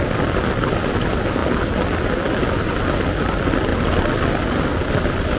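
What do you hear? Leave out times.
Heavy rain falling steadily on a paved street, a constant even hiss of rain with no breaks.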